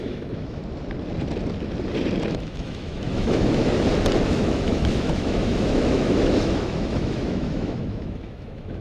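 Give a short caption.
Wind rushing over the microphone of a Contour HD action camera during a fast ski descent, mixed with the skis sliding over snow.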